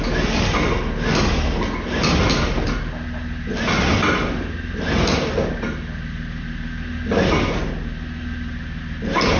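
Metal scraping and rattling several times from work on a stripped car body, heard over a steady low hum.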